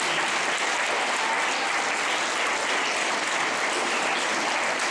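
Audience of schoolchildren applauding steadily.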